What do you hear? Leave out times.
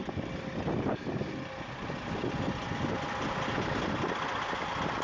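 Wind buffeting the microphone, a loud rough rushing with irregular low rumbling, with a faint steady tone underneath from the tornado sirens sounding in the town.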